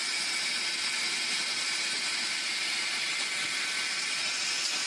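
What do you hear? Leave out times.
KH 40 automatic pipe-cutting machine running at speed, its spindle turning while the cutters part metal tube into short rings: a steady whine with cutting noise.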